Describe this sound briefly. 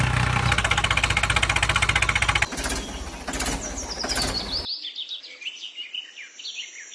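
Birds chirping and tweeting in varied calls.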